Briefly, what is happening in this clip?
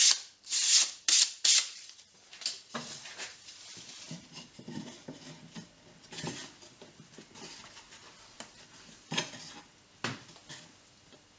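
Hand sanding a thin strip of wood with sandpaper.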